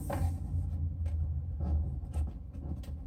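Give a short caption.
Unboxing handling noises.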